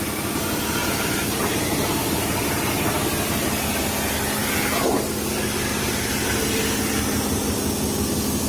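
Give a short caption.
CNC plasma cutter's torch cutting sheet steel with a steady hiss of arc and cutting air.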